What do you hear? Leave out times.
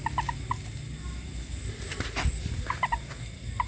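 Frogs calling.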